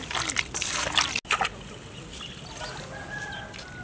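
Wet snails clattering and rubbing against each other and the sides of a steel bowl as hands knead them. After an abrupt cut about one and a half seconds in, it goes quieter, and a rooster crows once in the background near the end.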